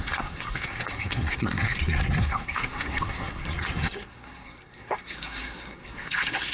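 Water poured from a small tumbler into a large aluminium pot of chicken masala gravy, splashing and trickling into the liquid with small clicks. The pouring stops about four seconds in, leaving only a few faint ticks.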